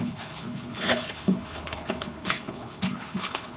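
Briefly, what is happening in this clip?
Blue painter's tape being pulled off the roll and torn into strips, with irregular sharp rips, rustles and clicks as the strips are pressed down.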